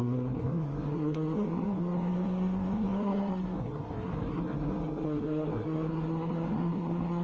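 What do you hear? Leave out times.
1999 Saab 9-3 Turbo's turbocharged four-cylinder engine, fitted with an aftermarket intake, pulling hard under acceleration, heard from inside the cabin.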